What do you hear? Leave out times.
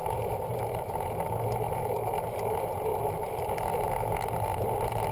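Steady rushing wind and road noise on the microphone of a camera riding on a road bike.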